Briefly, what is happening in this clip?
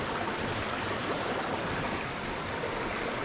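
Steady rush of a small creek's fast water running over rocks.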